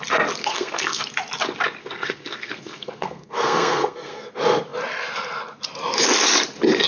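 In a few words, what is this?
noodle slurping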